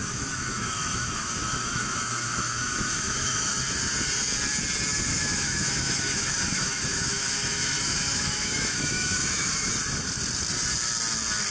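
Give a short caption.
Racing go-kart engines running at high revs, the pitch dropping several times as the karts slow into corners and climbing again on the straights, with wind hiss over the camera microphone.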